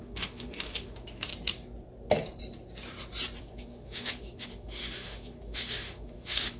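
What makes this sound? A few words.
rifle parts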